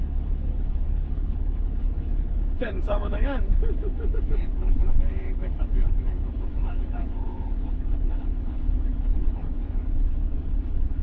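Steady low rumble of a minibus riding along, engine and road noise heard from inside the passenger cabin, with a short spell of voices about two and a half to three and a half seconds in.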